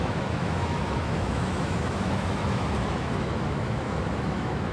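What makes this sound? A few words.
traffic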